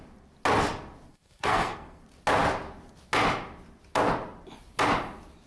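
Hammer blows on the foot of a wooden 2x6 temporary post, about seven evenly spaced strikes a little under a second apart, each fading out before the next. Each blow drives the angled post more upright under the garage door header, jacking it up to take the load off the rotted post.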